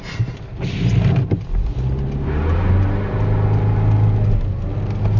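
Car engine revving hard as the manual car launches from the lights, briefly once about a second in, then held at high revs for several seconds with the tyres spinning on the wet road: an accidental burnout.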